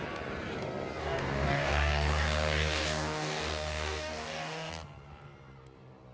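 Racing motorcycles passing at speed on a track, engines running at high revs; the engine note is loudest about one and a half seconds in and falls away sharply about four and a half seconds in.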